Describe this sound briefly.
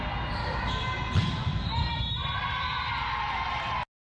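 Echoing gym noise during a volleyball rally: many overlapping voices of players and spectators.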